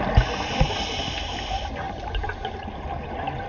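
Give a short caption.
A scuba diver breathing through a regulator underwater.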